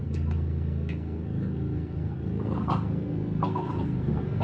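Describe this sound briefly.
A low, steady motor hum runs throughout.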